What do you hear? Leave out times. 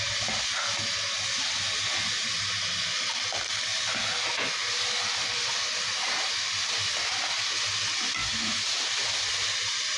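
A spatula stirring milk rice pudding in a stainless-steel pot, with a few light taps and scrapes of the utensil against the pot, over a steady hiss from the gas burner underneath.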